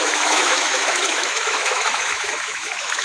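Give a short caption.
Bicycle front wheel pushing through shallow floodwater, a steady rushing splash of water.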